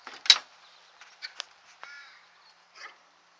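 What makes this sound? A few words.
crow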